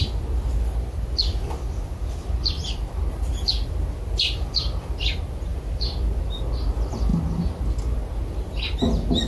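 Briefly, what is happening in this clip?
Small wild songbirds chirping in many short, scattered calls.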